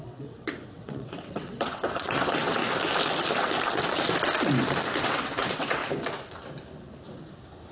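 A small audience clapping: a single clap, then applause that swells about one and a half seconds in and dies away a few seconds later.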